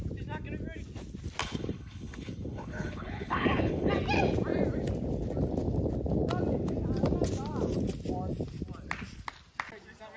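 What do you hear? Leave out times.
Wind buffeting the microphone in long gusts, broken by a few sharp cracks of a plastic wiffle ball bat hitting the ball. Scattered high calls and shouts from players come through in the quieter middle stretch.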